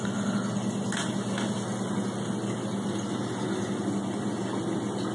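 Aquarium pump running with a steady low hum, with two faint clicks a little over half a second in.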